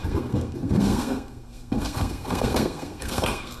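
A plastic drawer being pulled open and the items inside handled: faint scraping, light knocks and paper rustling.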